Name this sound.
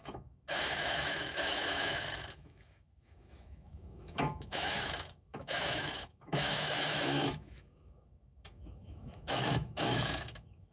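impact wrench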